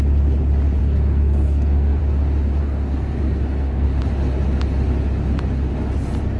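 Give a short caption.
Steady low engine and road rumble heard from inside a car's cabin while driving.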